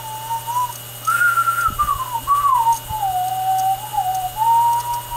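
A person whistling a wandering tune through pursed lips, the pitch gliding up and down with short breaks between phrases. A few soft low thuds come in about two and three seconds in.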